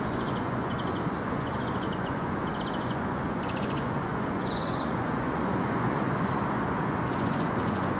Contención Island Day 68 inner northwest - Walking to the sounds of Contención Island Day 68 Saturday March 13th
The Poplars High Street Elmfield Road North Avenue
Green and blue
bins in a back-alley
Ivy drapes the wall
Pigeons peck at the cobbles
two display
one is lame
England, United Kingdom, 13 March, ~10:00